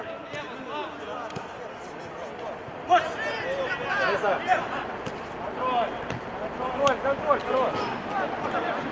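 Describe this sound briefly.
Players' voices shouting and calling across a minifootball pitch, broken by short knocks of the ball being kicked and bouncing on artificial turf.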